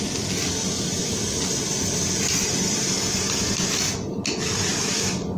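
Small electric motors and plastic gears of a Lego remote-control car whirring steadily as it drives across a tile floor, with a few light clicks. The higher part of the whirring drops away near the end.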